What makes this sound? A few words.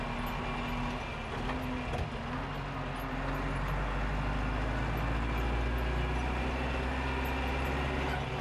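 tractor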